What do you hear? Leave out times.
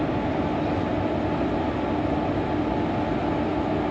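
WAP-4 electric locomotive running as it pulls a train out: a steady rumble of blowers and wheels on rail.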